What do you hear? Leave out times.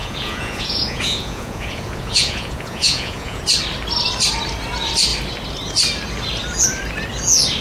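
Small garden songbirds chirping with short, high calls.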